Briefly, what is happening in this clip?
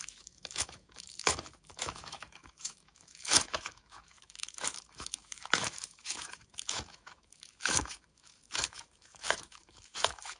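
Crunchy foam-bead slime being peeled out of a silicone mold and squeezed by hand.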